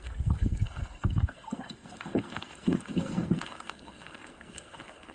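A wet fishing net being hauled hand over hand out of the river into a boat: water splashing and dripping, mesh rustling and a few sharp knocks, with low thumps in the first second and a half. It goes quieter after about four seconds.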